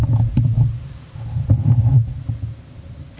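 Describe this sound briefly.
Low rumbling handling noise on the microphone while the camera is carried and set into position.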